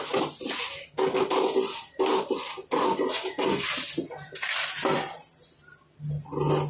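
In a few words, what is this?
scissors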